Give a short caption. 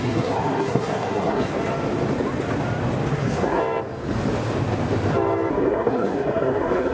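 CSX freight train of auto rack cars passing close by with a loud, steady rumble and wheel clatter.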